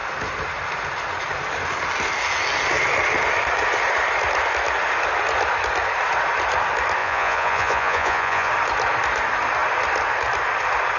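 Model train of tank wagons rolling over sectional track laid on a wooden floor: a steady rattling rumble from the wheels that grows louder from about one and a half seconds in as the wagons pass close by, with quick clicks at the rail joints throughout.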